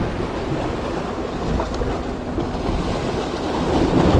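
Choppy sea waves washing and breaking against rocks, with wind buffeting the microphone; the surge swells briefly near the end.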